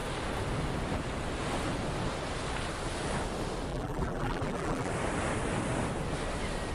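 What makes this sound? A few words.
ocean waves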